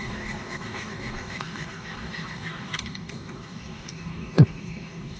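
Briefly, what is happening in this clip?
Scattered sharp clicks and knocks.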